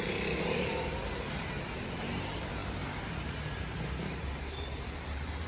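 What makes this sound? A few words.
car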